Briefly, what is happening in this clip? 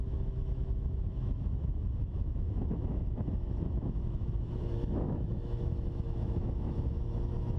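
Heavy, steady wind buffeting on a microphone mounted on a 2005 Suzuki GSX-R1000 at track speed.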